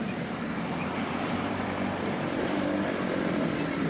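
Motorbike engine running steadily, with wind and road noise as the bike rides along.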